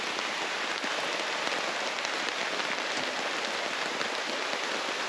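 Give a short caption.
Steady rain falling, a dense even hiss.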